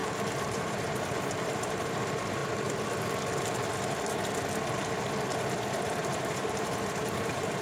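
Chicken breasts simmering in their juices in a frying pan: a steady sizzle with a low steady hum underneath.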